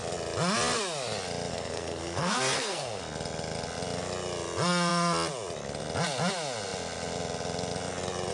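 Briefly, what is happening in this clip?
Chainsaw cutting branches off a tree: a steady running sound.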